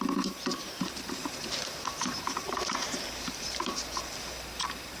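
Screwdriver working screws out of a black plastic project-box lid: scattered small clicks, taps and scrapes of metal on plastic, with a few louder knocks in the first second.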